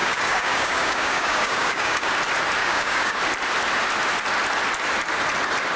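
A crowd applauding: many hands clapping in a dense, loud, steady patter.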